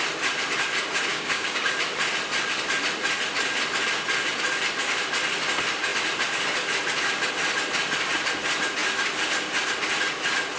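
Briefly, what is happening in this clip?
Steady mechanical clatter of factory machinery running, a fast even rattle of ticks over a hiss, with a thin steady high whine.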